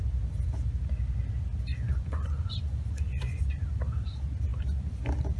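A mechanical pencil scratching on paper in short strokes as a line of symbols is written, over a steady low hum.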